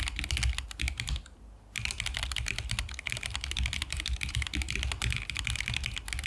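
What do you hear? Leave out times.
Fast typing on a Corne split mechanical keyboard with stock Gateron Oil King switches and XDA PBT keycaps in a 3D-printed resin case: a rapid run of keystroke clicks.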